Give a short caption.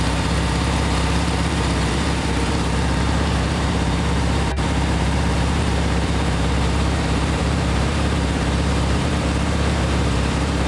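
Air-cooled 36 hp VW flat-four engine running at a raised fast idle, set so its alternator can keep the battery charging under a space-heater load.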